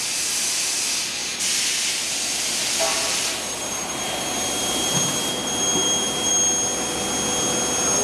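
Medium-frequency induction bar-heating forging machine running: a loud, steady hiss that dips briefly about a second in, joined about three seconds in by a thin, steady high whine.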